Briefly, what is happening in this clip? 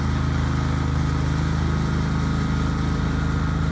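Engine of a 2003 Great Dane 52-inch stand-on commercial mower (GDSS23KAE) running steadily under load, its blades cutting tall grass.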